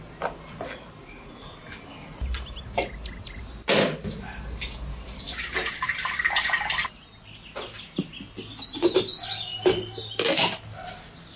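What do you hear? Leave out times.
Birds chirping faintly, with scattered sharp knocks and clicks.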